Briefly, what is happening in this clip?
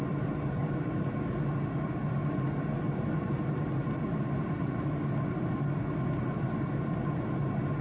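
Steady in-flight cabin drone of a Boeing 737-800 heard from a window seat over the wing: the low hum of its CFM56-7B turbofan engines and rushing airflow, with a faint steady whine.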